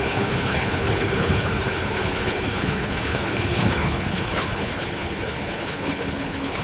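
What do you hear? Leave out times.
Isuzu Erga Mio city bus's inline-six diesel engine running under way, heard from inside the cabin.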